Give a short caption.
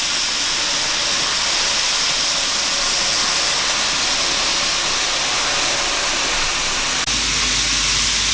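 N-gauge model trains running on the layout track, a steady whirring, hissing rolling noise from the small wheels and motors.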